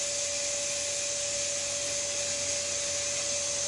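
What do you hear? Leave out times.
Air hissing out of an inflatable vinyl swan pool float through its open plug as it deflates.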